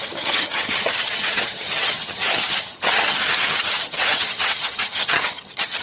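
Plastic bubble wrap crinkling and rustling as it is handled and pressed against a car tyre, with rapid crackles that turn choppier in the second half.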